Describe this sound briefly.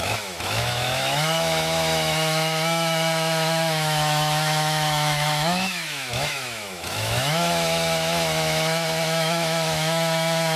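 Husqvarna 262 XP two-stroke chainsaw, fitted with a new Meteor piston, cutting through a log. It is blipped a few times.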